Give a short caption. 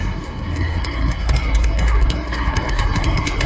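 Soldering iron tip and metal tools clicking and tapping against a mobile phone circuit board while the LCD connector is desoldered.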